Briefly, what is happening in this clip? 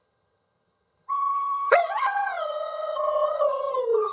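A Borador (Border Collie–Labrador cross) howling along to a recorder. The recorder holds steady notes while the dog's long howls slide down in pitch beneath them, in several long stretches with short silent gaps between.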